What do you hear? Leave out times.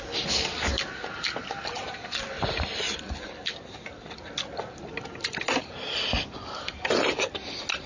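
A man chewing and eating a mouthful of rice and pork fat by hand close to the microphone, with irregular wet smacks and clicks of the mouth and hand.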